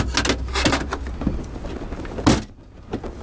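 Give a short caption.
Irregular clanks, knocks and scrapes as the metal cover of a hybrid traction battery pack is worked into place by hand during reassembly, with a low steady rumble underneath.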